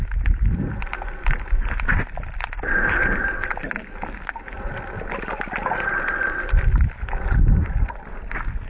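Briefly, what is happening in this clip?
Muffled underwater sound picked up by a camera in its housing: water movement and bubbling.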